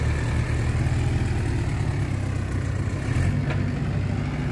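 Mahindra tractor diesel engines, a Yuvo 585 DI 4WD and a 265, running steadily with a low even pulsing throb while hitched together by a tow strap.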